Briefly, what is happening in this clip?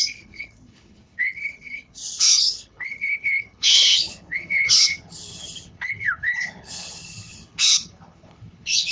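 Javan pied starling (jalak suren) singing in full voice: a run of clear whistles held near one pitch, many ending in quick downward swoops, broken up by harsh, raspy chatter bursts.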